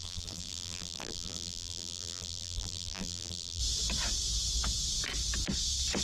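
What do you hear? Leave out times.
Ember fire crackling under shark being grilled.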